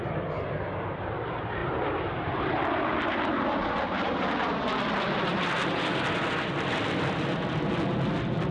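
Jet noise from a Northrop B-2 Spirit stealth bomber's four turbofan engines as it flies low past. It is a loud, steady rush with a slowly sweeping, phasing hiss and some crackle, at its loudest around the middle, easing slightly near the end.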